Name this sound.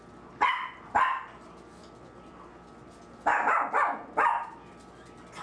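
dog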